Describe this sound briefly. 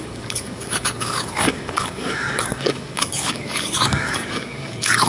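Freezer frost being bitten and chewed, crunching in irregular sharp crackles with a few louder snaps.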